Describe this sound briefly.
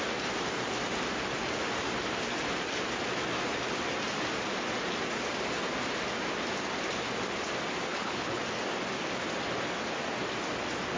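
Heavy downpour of rain, a steady loud hiss.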